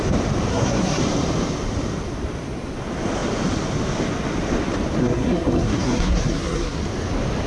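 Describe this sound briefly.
Ocean swell breaking and washing against a rock ledge, the surf swelling louder and easing off in turn, with wind buffeting the microphone.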